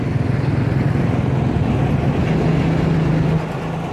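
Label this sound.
engine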